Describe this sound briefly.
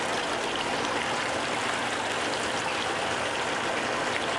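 Grape juice from Chardonnay grapes pouring in streams out of a wine press and splashing into the stainless-steel tray below.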